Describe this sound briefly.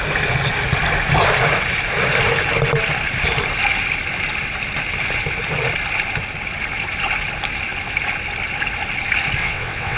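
Water rushing and splashing along the hull of a Hobie Tandem Island sailing kayak under way, heard through a GoPro's waterproof case.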